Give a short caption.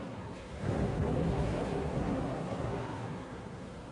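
Small waves washing onto a sandy shore.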